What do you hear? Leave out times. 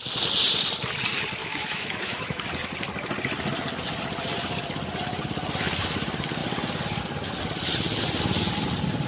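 Small boat's motor running steadily as the boat travels across open water, with wind buffeting the microphone.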